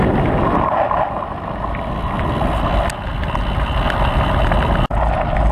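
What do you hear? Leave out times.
Steady rush of wind on a moving camera's microphone, mixed with tyres rumbling and rattling over a gravel track.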